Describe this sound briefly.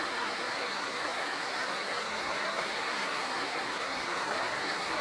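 Rushing water, a steady even noise with no breaks.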